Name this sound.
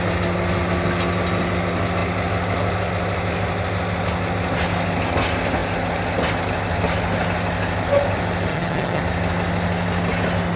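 freight train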